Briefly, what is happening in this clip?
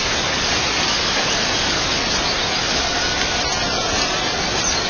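Birdsong over a steady background hiss.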